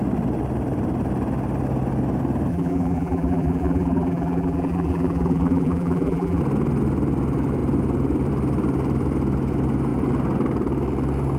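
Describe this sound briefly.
Turbine helicopter starting up.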